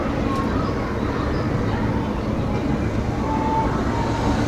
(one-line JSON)
{"title": "Katamon, Jerusalem, Israel - School and birds", "date": "2015-03-11 13:00:00", "description": "Elementary school recess, passing traffic, overhead jet, birds (swifts, sparrows, and blackbirds among others)", "latitude": "31.77", "longitude": "35.21", "altitude": "754", "timezone": "Asia/Jerusalem"}